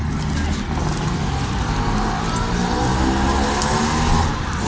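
A motor vehicle's engine accelerating, its pitch rising steadily from about one and a half seconds in, over a low street rumble.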